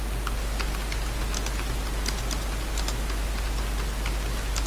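Computer keyboard typing: irregular, quick key clicks as a short phrase is typed, over a steady low hum.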